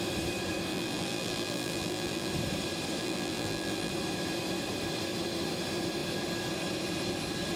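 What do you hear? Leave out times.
Twin Honeywell TFE731 turbofans of an IAI Astra SPX business jet running at taxi power: a steady, high whine over a low rumble.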